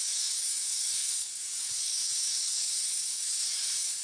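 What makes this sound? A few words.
airbrush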